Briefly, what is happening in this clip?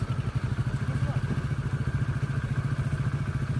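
Motorcycle engine running at low speed close by, a steady low putter throughout.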